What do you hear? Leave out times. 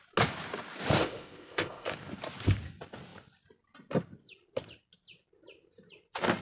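Long-handled pole sickle (egrek) hacking and dragging at a thick oil palm fruit-bunch stalk, with palm fronds rustling.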